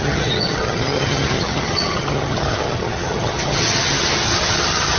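A 4.5 HP, 200-bar electric high-pressure washer runs with a steady low hum. About three and a half seconds in, the spray gun opens and the high-pressure water jet comes on suddenly with a loud, steady hiss.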